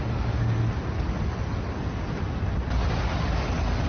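Street ambience in light tropical rain: a steady hiss of passing traffic and rain, with a vehicle's low engine hum that stops about half a second in.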